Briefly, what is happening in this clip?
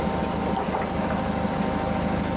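Forklift engines idling steadily.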